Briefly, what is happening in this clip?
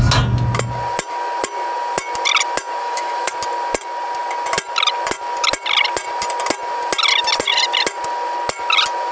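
Hammer striking the steel teeth of a 32-inch buzz saw blade, setting every other tooth. About eight sharp, widely spaced blows with a brief metallic ring.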